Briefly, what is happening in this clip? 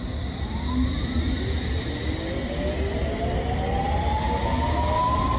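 London Underground S7 Stock train pulling out of the platform. Its traction motors whine in several tones that rise steadily in pitch as it accelerates, growing louder over a low rumble.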